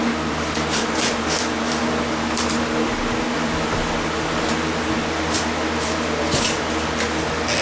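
Box fan running with a steady hum, with scattered crackles and snaps as a drywall panel is torn away from the wall framing above a window opening.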